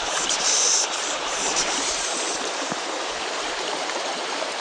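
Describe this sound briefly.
Shallow gravel-bed stream running over stones, a steady rush of water.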